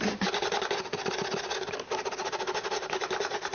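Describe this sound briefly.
A stiff hand brush scrubbing a degreaser-soaked piece of car carpet.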